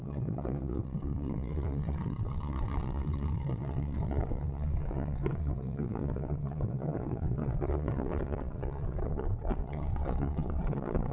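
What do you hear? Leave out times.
Go-kart running on a track, heard from a camera on board: a steady motor drone that rises and falls little, with wind noise on the microphone.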